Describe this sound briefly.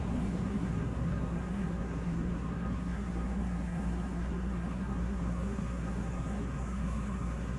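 Stand-on commercial lawn mower's engine running steadily under mowing load, a continuous low hum.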